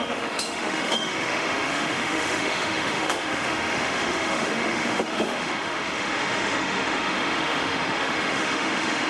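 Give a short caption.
Metal castings rattling down a steel vibrating conveyor trough and clattering into a wire-mesh steel bin.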